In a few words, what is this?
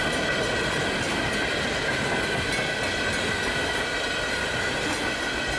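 freight train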